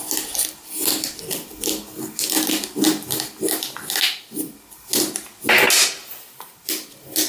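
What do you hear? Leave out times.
Small neodymium magnetic balls clicking as they snap together, an irregular stream of sharp clicks.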